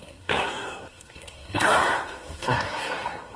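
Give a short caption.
A woman breathing hard through her open mouth: about four harsh, hissing breaths and gasps.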